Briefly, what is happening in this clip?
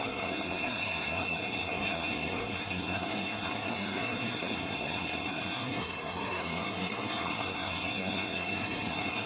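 Electric-hauled AC express passenger coaches rolling slowly through a station: a steady rumble of wheels on rail under a continuous thin squeal.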